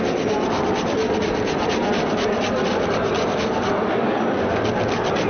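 Pumpkin being grated on a flat stainless-steel hand grater into a steel bowl: quick, even rasping strokes, several a second.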